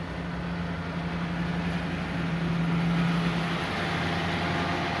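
Oncoming Volvo semi-truck's diesel engine passing close alongside at low speed, heard through the windscreen of a stopped truck cab: a steady engine hum that grows louder to a peak about halfway through, then eases off as the trailer goes by.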